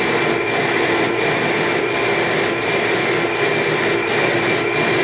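Hose-fed paint spray gun spraying shellac-based primer: a steady hiss of air with a steady whine from its air supply.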